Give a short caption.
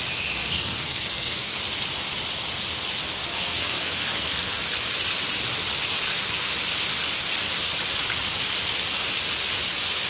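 Steady rain falling during a thunderstorm, an even hiss with no thunderclaps.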